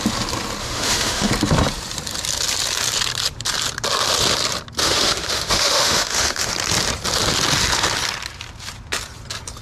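Crumpled packing paper crackling and rustling as an item is unwrapped from it, with a few louder knocks about a second in; the crackling dies down near the end.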